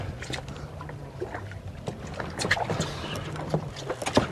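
Fishing boat's engine idling with a steady low hum, with scattered short clicks and knocks over it.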